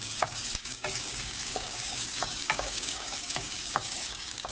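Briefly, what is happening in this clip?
Chopped onion and ginger sautéing in hot oil in a nonstick frying pan: a steady frying sizzle.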